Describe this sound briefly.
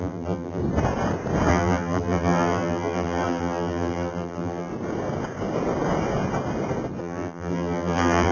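Strong gusting wind buffeting the microphone, from straight-line winds ahead of a dust storm, rising and falling in loudness throughout.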